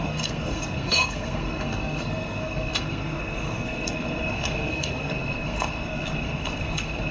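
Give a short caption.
Close-up eating sounds of someone chewing seedless green grapes: many small wet mouth clicks and smacks.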